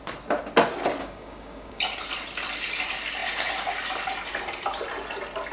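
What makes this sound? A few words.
water dispenser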